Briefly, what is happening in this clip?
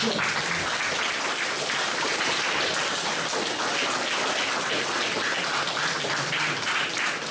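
Spectators applauding steadily.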